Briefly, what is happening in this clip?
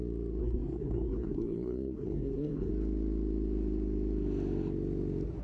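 Kawasaki ZX-6R's inline-four engine running at steady cruising revs.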